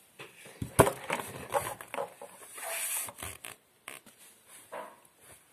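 Handling noise: a sharp knock about half a second in, then scattered knocks and rustling as the camera is touched and a wig is pulled off.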